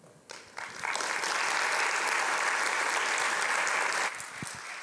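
Audience applauding: the clapping swells in over the first second, holds steady, then falls away suddenly a little after four seconds in and tapers off.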